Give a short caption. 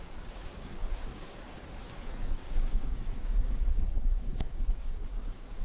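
Steady high-pitched chirring chorus of meadow insects, crickets and grasshoppers, in summer grassland.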